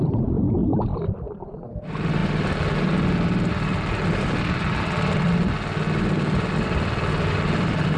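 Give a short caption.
A Tohatsu 5 hp four-stroke outboard motor drives the boat steadily under way.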